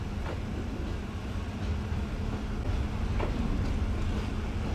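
Train running along the track, heard from on board: a steady heavy rumble with a few sharp clacks from the wheels and carriage.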